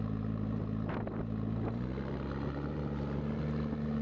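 McLaren P1's 3.8-litre twin-turbo V8 idling with a steady low note, stepping up slightly about halfway through. There is one short click about a second in.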